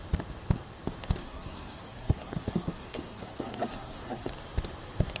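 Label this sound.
computer mouse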